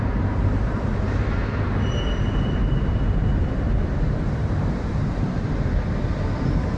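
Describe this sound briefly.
Steady low rumble and hiss of background noise in a large open hall.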